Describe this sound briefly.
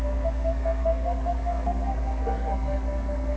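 Steady, loud, low electrical hum with a buzz over it, and a faint wavering higher tone that comes and goes.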